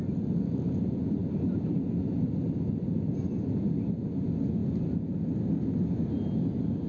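Steady low rumble of jet engine and airflow noise inside the passenger cabin of an Airbus A320-family airliner climbing after takeoff.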